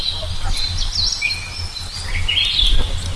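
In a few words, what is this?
geese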